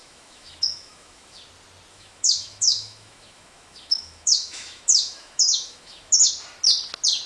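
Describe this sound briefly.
Small songbirds chirping.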